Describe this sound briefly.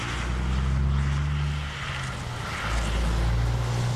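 Traffic passing on a rain-wet highway: tyres hissing on the wet pavement under the drone of car and truck engines.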